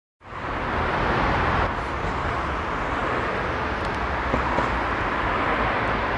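Steady background noise of city traffic, starting a moment in, with a few faint clicks.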